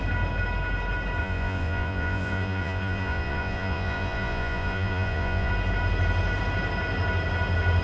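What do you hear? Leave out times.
Union Pacific SD70M diesel-electric locomotive leading a freight train, its low engine rumble growing steadily louder as it approaches. A steady high-pitched tone with several overtones sits over the rumble.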